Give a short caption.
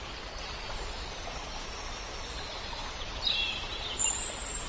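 Small birds chirping in scattered bursts of short, high calls over a steady outdoor background hiss.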